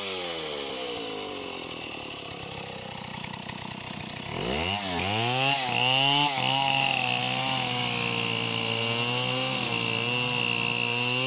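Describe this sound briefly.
Two-stroke chainsaw cutting mango wood.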